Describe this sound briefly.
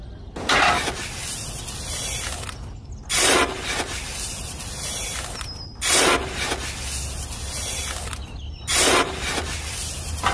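Dry sand and cement being scooped and poured from small metal buckets.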